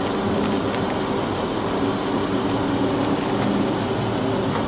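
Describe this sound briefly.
Steady roadside hiss and hum on a police dash-camera recording, with one steady low tone.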